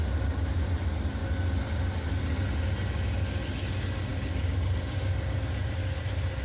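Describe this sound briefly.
Amtrak passenger train with two GE Genesis diesel locomotives pulling past at low speed: a heavy, steady diesel rumble.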